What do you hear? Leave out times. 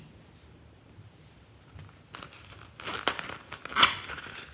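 Clear plastic wrap crinkling and tearing as it is peeled off soft modelling clay, in bursts.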